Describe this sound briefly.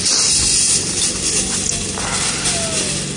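Chicken leg pieces and mutton chops sizzling on a charcoal kettle grill, with a couple of brief clicks of metal tongs turning the meat. A steady low hum runs underneath.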